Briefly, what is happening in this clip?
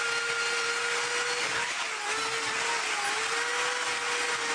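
Electric drill running with a wire brush attachment, scrubbing surface rust out of a steel seat runner's channels down to bare metal. A steady motor whine over a gritty scratching, the pitch sagging briefly a few times as the brush is pressed in.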